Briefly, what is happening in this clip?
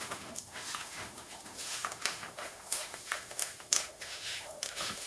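A hand squishing and stirring wet, sticky pão de queijo dough of scalded tapioca starch and egg in a bowl: a steady run of irregular wet squelches and little clicks as the egg is worked into the dough.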